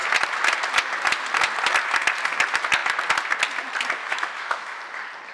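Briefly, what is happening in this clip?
Concert audience applauding, a dense patter of many hands clapping that grows a little louder.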